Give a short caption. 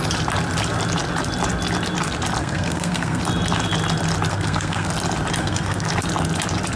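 Thick tomato-based gravy simmering in a pan, with irregular small pops and blips of bursting bubbles over a steady low hum.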